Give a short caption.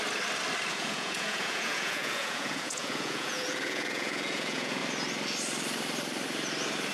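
Steady rushing outdoor background noise.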